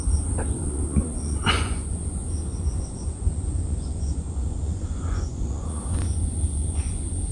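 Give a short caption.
Insects singing outdoors.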